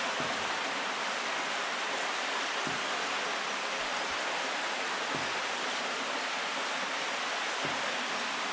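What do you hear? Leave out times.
Shallow stream water flowing steadily through a corrugated steel culvert, an even rushing sound with no change in level.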